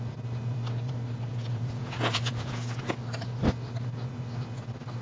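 Light clicks and small rattles of hand-handled metal parts as the proximity sensor and its cable are taken off a CNC gantry's aluminium side plate, with one sharper knock just after the middle. A steady low hum runs underneath.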